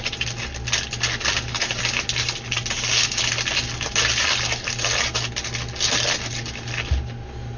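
Foil wrapper of a trading-card pack crinkling and tearing as it is opened by hand: a dense run of crackles, over a steady low hum.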